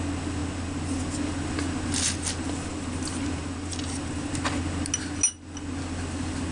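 Light clicks and taps from small plastic dishes and a toothpick being handled, a handful of them spread across the few seconds, the sharpest a little past halfway, over a steady low hum.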